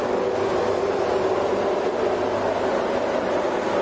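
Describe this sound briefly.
Pair of NZR EF class electric locomotives running with a steady electrical hum and blower noise as they move slowly off, over a steady hiss of rain.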